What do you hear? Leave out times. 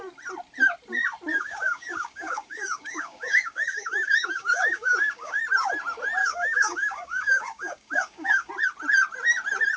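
A litter of two-week-old white golden retriever puppies whimpering and squeaking.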